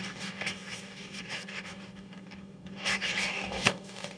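Fingers rubbing and handling cardboard CD packaging: light scratchy rustling with small clicks, a louder rustle about three seconds in ending in one sharp click.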